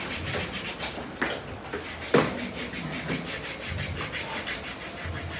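Hair rasping in quick, regular scratching strokes as a crochet hook is worked in and out through a dreadlock to interlock it, with a sharp click about two and a half seconds in.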